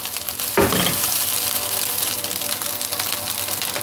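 Chicken fried rice sizzling in a non-stick frying pan as it is stirred with a plastic spatula: a steady high sizzle full of small crackles, with a louder scrape of the spatula about a second in.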